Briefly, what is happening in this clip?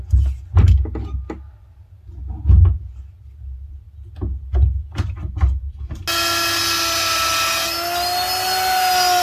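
Wooden knocks and tool-handling clicks.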